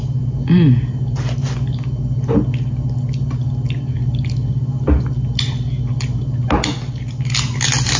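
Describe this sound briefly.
A person biting and chewing crunchy fried tortilla chips with cheese dip.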